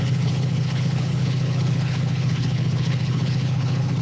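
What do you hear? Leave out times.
Class 68 diesel locomotive's Caterpillar V16 engine running with a steady low drone, heard from inside a hauled passenger coach.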